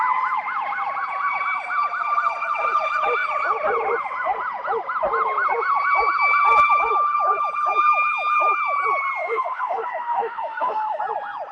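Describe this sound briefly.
A siren wails with a fast, even warble.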